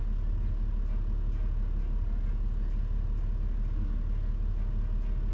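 Toyota Land Cruiser 70's diesel engine idling steadily at a standstill, a low, even rumble heard from inside the cabin.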